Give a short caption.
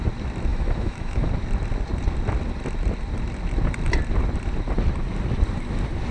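Wind buffeting the microphone of a camera riding on a road bicycle at speed.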